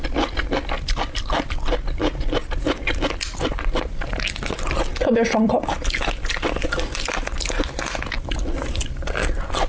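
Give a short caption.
Close-miked mouth sounds of crunching and chewing pickled bamboo shoots bitten from their plastic packets, with many short crisp crunches.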